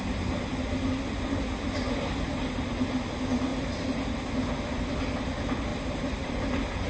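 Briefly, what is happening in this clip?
Stockholm metro train running, a steady rumble with a constant low hum.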